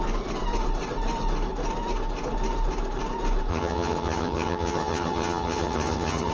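Embroidery machine stitching a free-standing lace design: a steady run of rapid, even needle strokes over a motor whine that wavers slightly in pitch.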